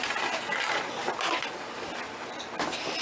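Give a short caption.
Rubber bands being stretched over and snapped against the pegs of a plastic geoboard, with hands rubbing on the board: irregular small clicks, snaps and short scraping sounds.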